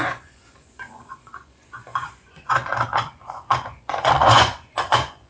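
Light clicks and scrapes of a brass chandelier bottom cap being slid up the centre rod and fitted against the fixture body, with a louder rubbing scrape about four and a half seconds in.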